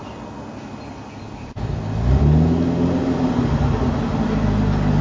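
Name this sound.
car engine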